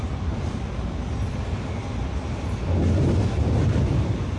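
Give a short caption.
MTR Tung Chung Line CAF-built metro train running, heard inside the carriage.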